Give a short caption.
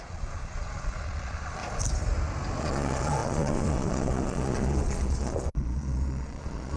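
Diesel farm tractors running as they haul silage trailers, a steady low engine rumble.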